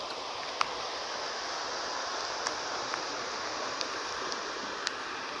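Muddy flash-flood water rushing as it pours into and fills a small dam's reservoir, a steady even roar. A few short sharp clicks sound over it, one right at the start and others about a second, three seconds and five seconds in.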